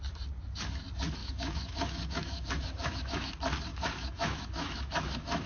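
Ferro rod scraped hard in quick repeated strokes, about three a second, starting about half a second in, throwing sparks onto dry grass and feathered fatwood to light a fire.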